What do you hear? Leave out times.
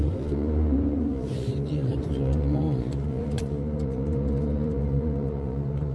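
Car engine running during slow driving in town traffic, heard from inside the cabin, its pitch rising and falling as the car speeds up and slows.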